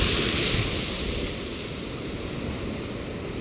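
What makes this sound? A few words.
ocean waves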